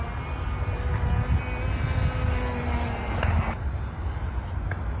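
Small two-stroke O.S. 15 LA glow engine of a balsa RC plane droning steadily high overhead, a thin, distant tone over a low rumble, with one sharp click about three and a half seconds in.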